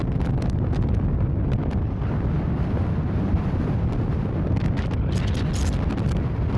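Strong crosswind buffeting the microphone: a loud, steady low rumble, with a few sharper crackles about four and a half to five and a half seconds in.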